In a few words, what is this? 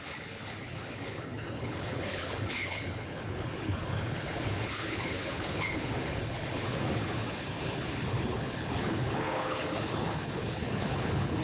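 train horn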